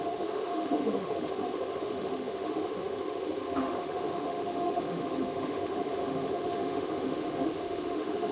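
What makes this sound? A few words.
scuba regulator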